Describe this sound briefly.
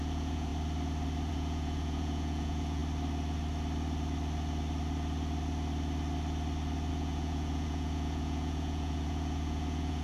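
Single-engine light aircraft's engine and propeller running steadily in level flight, heard from inside the cockpit: a loud, even drone with strong low tones that stays the same throughout.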